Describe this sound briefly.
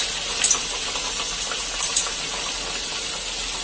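Breadcrumb-coated egg fingers deep-frying in hot oil in a kadai.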